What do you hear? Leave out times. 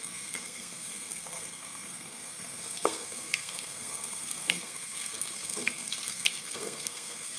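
Samosas deep-frying in a pot of hot oil: a steady sizzle with scattered sharp clicks and pops as a fork turns them in the pot.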